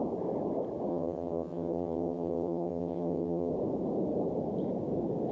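Steady, muffled noise of a group of racing jet aircraft flying far off, heard as a dull roar with little high end.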